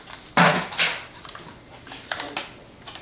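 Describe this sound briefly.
Plastic gaming headset being handled and turned over: scattered small clicks and rustles.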